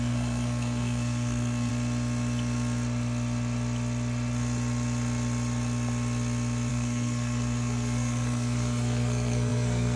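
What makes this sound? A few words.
espresso machine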